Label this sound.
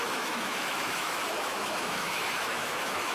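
freight train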